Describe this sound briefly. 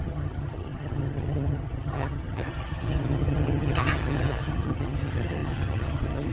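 Kubota U55-4 mini excavator's diesel engine idling steadily.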